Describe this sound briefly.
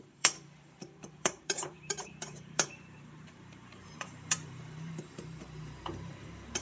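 Metal ladle clinking and scraping against an iron wok as chicken and fenugreek are stirred over a fire, with more sharp clinks of steel pots and utensils being handled.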